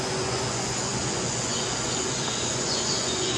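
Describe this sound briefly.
Steady indoor greenhouse ambience: an even hiss with a constant low hum beneath it, like climate-control fans.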